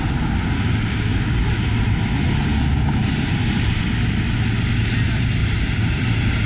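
Steady city street noise from traffic on a busy avenue: a continuous low rumble of engines and tyres under a wide hiss.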